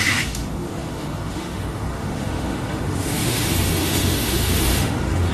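Water poured from a bowl into a nonstick wok with a steamer rack, splashing into the water already in the pan. A brighter hiss runs for a couple of seconds past the middle.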